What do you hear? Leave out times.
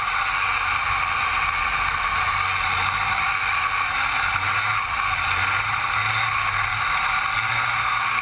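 Rotax Max 125 cc two-stroke kart engine running at race speed, a loud steady drone heard from a camera mounted low on a kart, with other karts in the pack close by.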